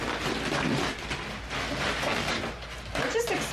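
Thin plastic wrap crinkling and rustling as it is pulled off a compressed foam mattress, a continuous crackle of many small sharp crinkles.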